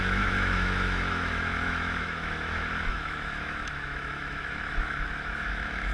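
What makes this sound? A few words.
vehicle engine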